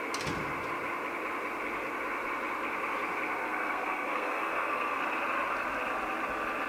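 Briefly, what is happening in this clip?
Sound module in a garden-scale model of the HSB class 199 diesel locomotive 199 892 playing a diesel engine running sound through its small loudspeaker. It is steady and thin, with no bass, and grows slowly louder as the model approaches.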